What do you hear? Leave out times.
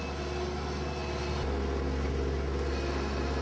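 Vehicle engines running steadily with a deep hum.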